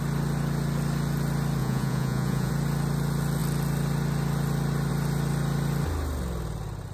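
Exmark Quest S-Series zero-turn mower's Exmark engine running steadily at full throttle to circulate freshly added oil. It is then switched off about five and a half seconds in, and its pitch drops and fades as it spins down.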